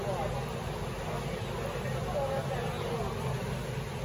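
People talking over a steady low rumble of motors.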